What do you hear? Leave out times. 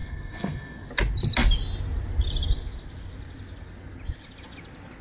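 Small birds chirping outdoors in short scattered calls.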